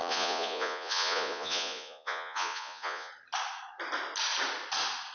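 Table tennis rally: the ball clicking sharply off the table and the paddles, a few hits a second in quick, irregular alternation.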